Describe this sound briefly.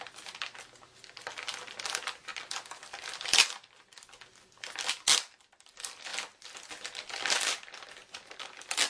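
Packaging crinkling and rustling in irregular bursts as it is cut open with a pocket knife and handled.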